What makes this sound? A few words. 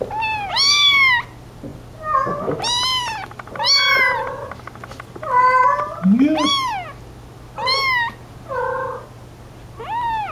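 kitten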